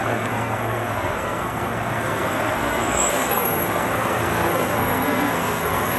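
Steady road traffic noise: vehicle engines running with a low hum, and tyre and street noise.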